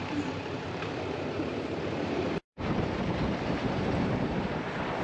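Pickup truck engine and road noise while driving, steady with a low pulsing hum. About halfway through the sound drops out completely for a moment, then returns as louder, rougher road and wind noise.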